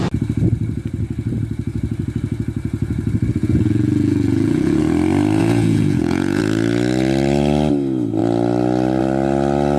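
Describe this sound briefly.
A pickup truck driving, heard from the cab, its engine pitch climbing and dropping with gear changes.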